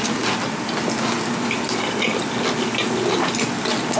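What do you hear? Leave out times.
Close-miked chewing of a mouthful of plant-based Impossible Whopper burger.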